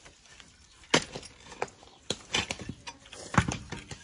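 Pickaxe knocking into an old mud-and-brick cooking stove as it is broken up, with chunks of brick and dried clay clattering. There is an uneven series of sharp knocks, with the loudest near the end.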